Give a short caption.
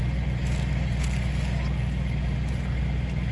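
Steady low engine hum, a motor running at an even speed, with no change in pitch or level.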